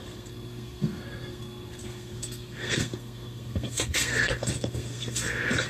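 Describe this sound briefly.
A low steady hum with a few scattered light clicks and knocks.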